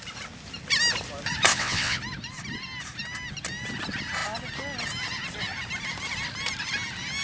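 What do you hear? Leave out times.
Laughing gull colony calling: many nasal, arched calls overlapping in a dense chorus over a low rumble.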